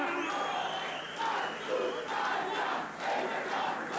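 A large crowd cheering and shouting together, the voices surging in a rhythm of about two a second from about one and a half seconds in. A sung note dies away at the very start.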